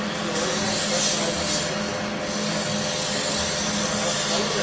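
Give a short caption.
Wood lathe running while a turning tool roughs a square wooden blank round.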